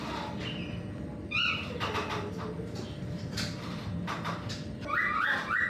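Cockatiel chirping: one rising call about one and a half seconds in, then a quick run of repeated rising chirps near the end. Scattered sharp taps in between fit a male tapping its beak on the cage, a courting behaviour of males.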